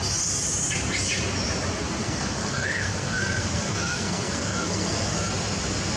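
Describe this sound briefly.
Birds calling over a steady background hiss.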